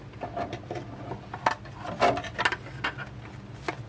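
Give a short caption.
Clear plastic clamshell packaging being handled and pried open: irregular sharp clicks, snaps and crinkling of the stiff plastic.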